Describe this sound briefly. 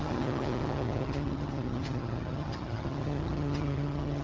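Steady low rumble of motor traffic.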